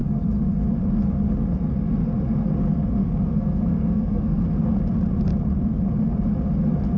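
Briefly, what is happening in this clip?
Continuous low rumble of wind and tyre noise from a mountain bike ridden over a rough, broken track, with a few sharp knocks from bumps.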